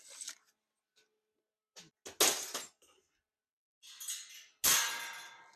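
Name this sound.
MIG welder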